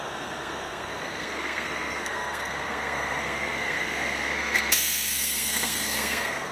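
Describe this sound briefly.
Grapple truck's diesel engine running, heard from inside the cab.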